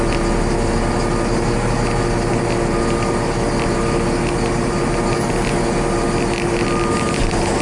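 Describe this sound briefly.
Self-contained hydraulic trash compactor running with a steady machine hum.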